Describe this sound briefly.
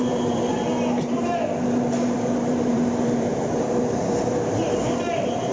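Steady drone of an idling bus engine with the chatter of passengers crowding aboard.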